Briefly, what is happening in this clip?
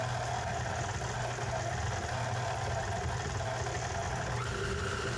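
Electric tilt-head stand mixer running steadily, its flat beater churning thick oatmeal raisin cookie dough in a steel bowl.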